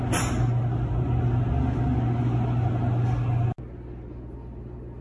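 Steady low hum of a running kitchen appliance, with a brief rustle about a third of a second in. About three-quarters of the way through the hum cuts off abruptly, leaving a fainter steady background noise.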